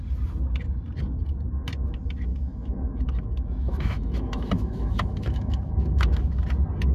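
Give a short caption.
Utility knife being pushed and stabbed through the plastic blower motor housing of a 2008 Pontiac G5 to cut it free: irregular sharp clicks and cracks of the plastic, with a low rumble beneath.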